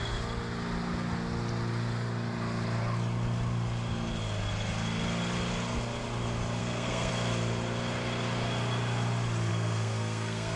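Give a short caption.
Toyota LN167 Hilux's 5L four-cylinder diesel engine running steadily under load as the ute wades through floodwater.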